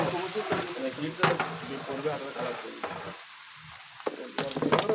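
Giant freshwater prawns frying in oil in a big metal cooking pot, sizzling, while a long flat metal spatula scrapes and stirs them against the pot. The stirring eases off briefly a little past halfway, then comes back with quick scraping strokes near the end.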